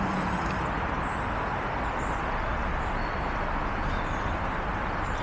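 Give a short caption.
Steady rushing of a woodland stream.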